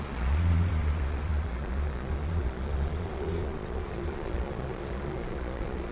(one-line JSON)
{"title": "Neihu, Taipei - Under the highway viaduct", "date": "2012-07-16 09:23:00", "latitude": "25.07", "longitude": "121.62", "altitude": "16", "timezone": "Asia/Taipei"}